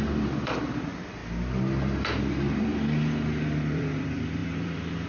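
A low steady humming drone that shifts in pitch a couple of times, with two sharp clicks of a metal fork on dishware, one under a second in and one just after two seconds.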